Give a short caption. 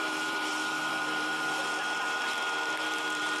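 O.S. .48 four-stroke glow engine of a radio-controlled model airplane running steadily in flight overhead.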